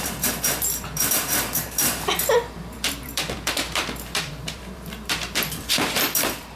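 Shetland sheepdog scrambling into a wire dog crate: a busy run of claw clicks, scrapes and rattles of the wire crate and its pan as the dog pushes in and turns around.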